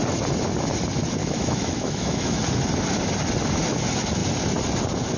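Sea surf breaking and washing up a sandy beach in a steady wash of noise, with wind buffeting the microphone.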